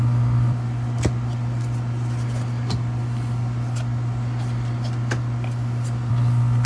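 Paper baseball cards being handled and flipped one by one off a stack, a sharp card click every second or two, over a steady low hum that swells twice.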